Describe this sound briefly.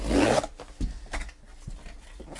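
Cardboard boxes being handled and moved: irregular rubbing, scraping and rustling with several louder knocks, over a faint steady hum.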